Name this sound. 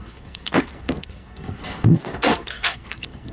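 duct tape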